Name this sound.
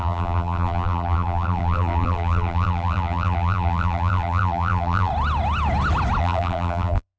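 siren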